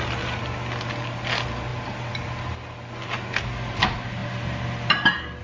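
Frozen rice grains rattling out of a crinkling plastic pouch into a ceramic bowl, with a few light knocks as the bag is shaken. Near the end, a quick pair of sharp clicks as a microwave door is opened. A low steady hum runs underneath.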